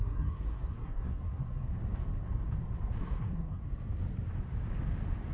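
Wind rushing over the microphone of a paraglider pilot's camera in flight, a steady low buffeting rumble. A faint steady high tone sits under it for the first two-thirds and then stops.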